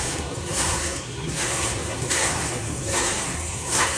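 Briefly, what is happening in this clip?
Gas-fired rotating drum roaster running.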